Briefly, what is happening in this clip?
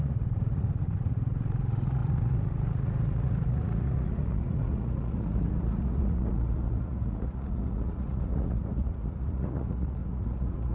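Motorcycle engine running as the bike pulls away from a stop among other motorbikes and rides along a city road.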